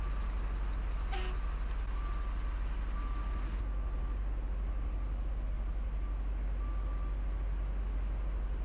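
Diesel engine of a Franna pick-and-carry crane running with a steady low rumble while it carries an outrigger pad. A few short beeps from the machine's alarm come through the engine noise.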